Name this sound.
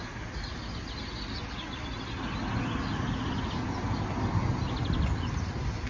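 wind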